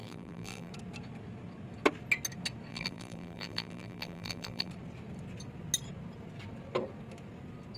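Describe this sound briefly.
A ring spanner and other metal parts clinking against an engine's belt pulley as the pulley is worked on, in scattered sharp clicks over a steady low hum.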